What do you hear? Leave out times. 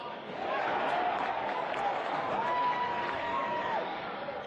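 Basketball game sound: a ball bouncing on the hardwood court amid crowd noise and voices.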